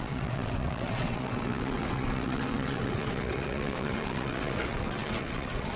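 Farm tractor's diesel engine running steadily as it drives past close by, towing a wooden passenger wagon.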